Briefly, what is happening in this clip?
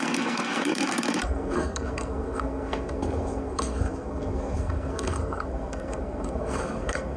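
Typing on a compact keyboard with round keycaps: a continuous run of light key clicks over a faint low hum.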